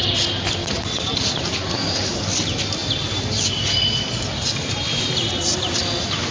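Birds chirping and calling from the trees over a faint outdoor background, with two sharp clicks about half a second in.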